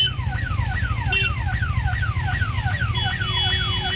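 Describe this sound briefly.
Road traffic noise.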